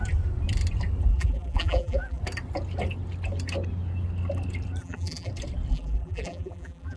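Small waves lapping and plinking against the hull of an anchored boat, under a steady low rumble.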